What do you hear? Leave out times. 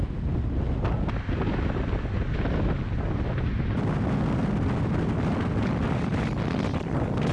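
Wind buffeting the microphone of a camera held outside a moving car, a loud, steady rushing with a heavy low rumble.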